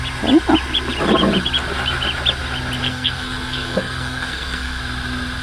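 A group of ducklings peeping continuously: short, high peeps at about four a second, overlapping one another.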